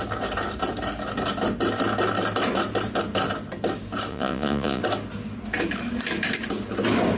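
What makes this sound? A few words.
faucet fittings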